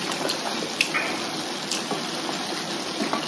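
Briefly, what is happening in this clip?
Hotpot broth bubbling in an electric hot pot, a steady watery hiss, with scattered light clicks of chopsticks and spoons against the pot and bowls.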